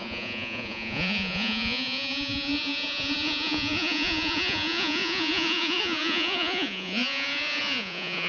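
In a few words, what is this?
RC truck engine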